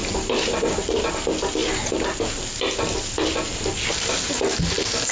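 Wooden spatula scraping and stirring sausage pieces around a wok, the food sizzling in hot oil, with irregular scraping strokes a few times a second. A dull low bump comes near the end.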